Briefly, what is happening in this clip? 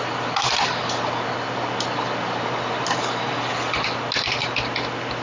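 Computer keyboard typing: scattered keystrokes in short bursts with pauses between, over a faint steady hum.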